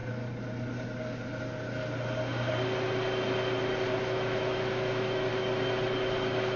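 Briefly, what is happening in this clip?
Metal lathe running with no cut, its motor and spindle humming steadily as the chuck spins a brass valve part while it is checked for runout.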